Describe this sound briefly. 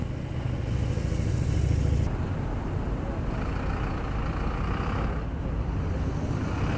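Procession vehicles passing close by on the road.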